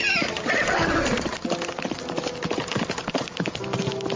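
Horses' hoofbeats at a gallop: a fast, continuous run of clip-clop strikes. A high horse whinny tails off right at the start.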